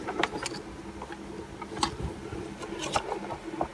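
Scattered small clicks and scrapes of long-nose pliers and fingers working a rubber fuel line onto a carburettor's fuel fitting, over a faint steady hum.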